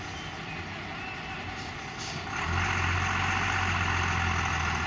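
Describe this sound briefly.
Diesel fire engines idling.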